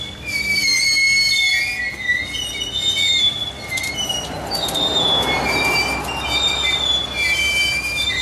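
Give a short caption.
Covered hopper cars of a freight train rolling slowly past, their steel wheels squealing against the rails in a shifting set of high-pitched tones over a low rumble.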